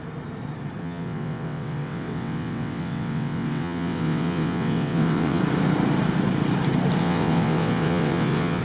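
A passing road vehicle, its rumble swelling to a peak past the middle and then easing, over a high thin whine that rises and falls in pitch about every second and a half.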